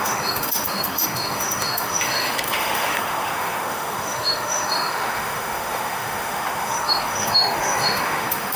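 A small bird singing short, high whistled notes in pairs, repeated several times in bouts, over a soft steady outdoor hiss. A few faint clicks sound near the start.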